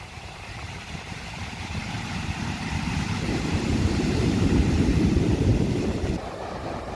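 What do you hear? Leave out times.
Rough surf breaking and washing up a sand beach, with a deep rumble of wind on the microphone.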